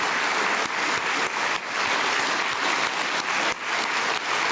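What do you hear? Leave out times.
Audience applauding.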